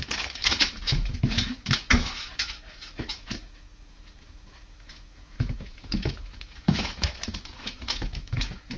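Shiba Inu's claws clicking and scrabbling on a hardwood floor as the dog chases a laser dot: two flurries of rapid, irregular clicks and paw thumps with a short lull about halfway through.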